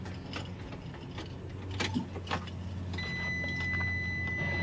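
Sharp clicks and clatter from handling a diagnostic scan tool and its cable at the van's dashboard, over a steady low hum. About three seconds in, a steady high-pitched tone comes on and holds.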